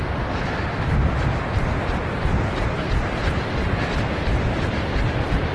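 Steady wind rumble on the microphone over the wash of breaking surf.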